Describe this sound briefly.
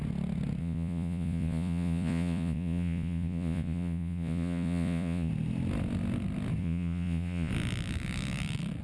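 Off-road dirt bike engine heard close to a camera mounted on the bike, revving up and down again and again as the rider accelerates and backs off through the track's turns, with rattling from the bike.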